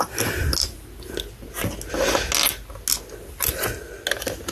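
Small plastic LEGO pieces clicking and rattling as they are handled and put into a tiny LEGO safe: a string of light, irregular clicks and short scrapes.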